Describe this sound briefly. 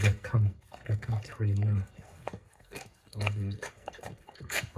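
A pit bull licking an empty stainless-steel tray clean.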